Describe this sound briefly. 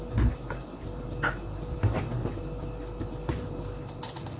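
Kitchen utensils knocking and scraping against dishes.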